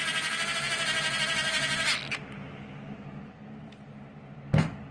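Small electric screwdriver motor running with a steady whine for about two seconds, driving in an ignition coil mounting screw, then stopping abruptly. A single sharp knock comes near the end.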